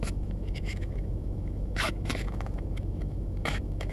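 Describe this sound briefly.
Cardboard and paper handling: a smartphone's card box and its paper insert being lifted and shuffled, giving scattered light scrapes, rustles and clicks over a low steady hum.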